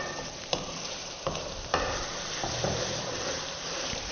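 Okra and tomatoes sizzling in an aluminium pot as a wooden spoon stirs them, with a few sharp knocks and scrapes of the spoon against the pot in the first two seconds.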